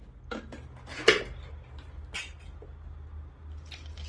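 Plastic snack jar being twisted open and handled: a few scattered sharp clicks and knocks of the lid, the loudest about a second in.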